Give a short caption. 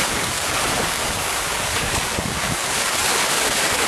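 Small sea waves breaking and washing up a sandy beach.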